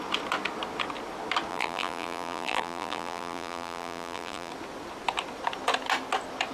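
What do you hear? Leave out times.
Computer keyboard keys clicking irregularly as a hamster walks across them: scattered single clicks and short runs.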